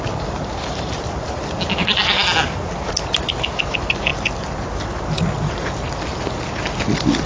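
A goat bleats once, a loud wavering call about one and a half seconds in, followed by a quick run of about eight sharp high ticks.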